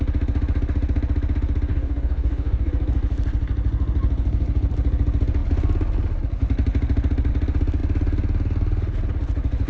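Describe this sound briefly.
Yamaha XT500 single-cylinder engine running steadily while riding, heard from the bike itself with heavy low rumble and road noise.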